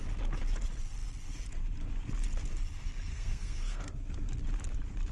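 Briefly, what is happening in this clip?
Mountain bike ridden fast down a dirt and rocky trail: tyres running over stones and the bike rattling and clattering, under a steady rumble of wind on the microphone.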